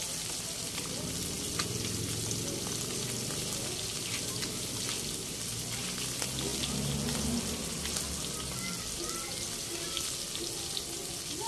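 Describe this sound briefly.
Whole round scad (galunggong) frying in hot oil in a pan: a steady sizzle with scattered sharp pops and crackles.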